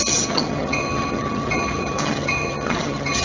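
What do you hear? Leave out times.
1951 EMD diesel locomotive passing slowly, its engine running and wheels rolling over the rails, with its bell ringing steadily. The sound fades as it moves away.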